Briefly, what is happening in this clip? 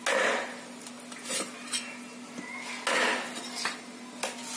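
Meat cleaver chopping softshell turtle meat on a board.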